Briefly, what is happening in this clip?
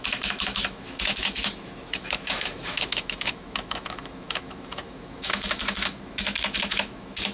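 Typing on a Kemove SnowFox 61 60% mechanical keyboard with clicky Gateron Blue switches.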